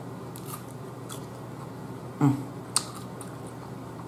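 A person chewing a crunchy strip of bell pepper in sauce, with faint crunches, a short hum from the voice about two and a half seconds in, and a sharp click about three seconds in.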